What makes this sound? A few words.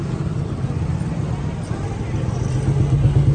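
engine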